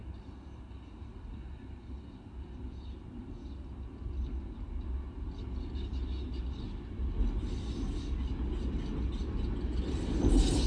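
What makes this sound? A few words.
steam locomotive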